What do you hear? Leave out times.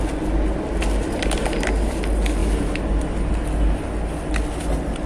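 Plastic packet of grated coconut crinkling in short, scattered clicks as it is shaken over cake batter, over a steady low background hum.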